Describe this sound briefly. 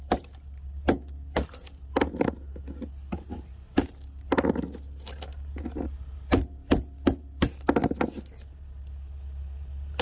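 A sheet of ice frozen in an orange tub being struck and broken up.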